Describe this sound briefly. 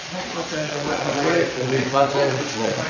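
Indistinct talking of people in the room over a light sizzling hiss from hot stir-fried vegetables just tipped from a wok into a steel pan.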